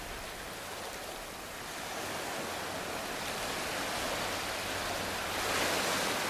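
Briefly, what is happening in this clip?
Ocean surf washing in and out.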